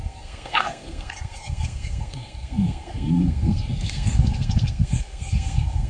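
Lions calling: a short low call, rising and falling, about two and a half seconds in, over a steady low rumble, with a faint high chirp about half a second in and a quick ticking trill later.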